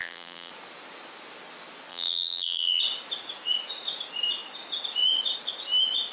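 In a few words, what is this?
bird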